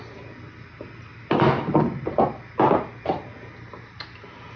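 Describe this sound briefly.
Clear pump spray bottle of facial mist spritzed at the face.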